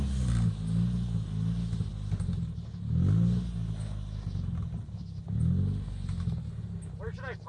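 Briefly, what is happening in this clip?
Engine of a half-cut car, the front half of a car rolling on a caster dolly, running and revving up and down several times as it drives slowly.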